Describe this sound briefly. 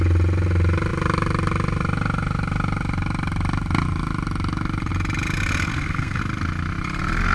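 ATV engines running at low speed, the throttle rising and falling in pitch as the quads pick their way along a muddy trail.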